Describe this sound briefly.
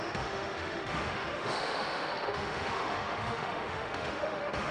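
Basketballs bouncing on a hardwood gym floor amid the steady din of a busy gymnasium, with brief high squeaks several times.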